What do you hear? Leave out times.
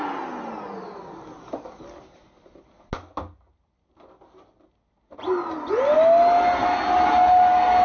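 Handheld vacuum cleaner motor running steadily with a high whine.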